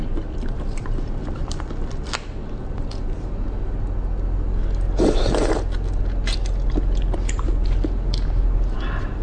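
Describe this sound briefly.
Close-miked chewing and crunching of soy-sauce-marinated shrimp heads.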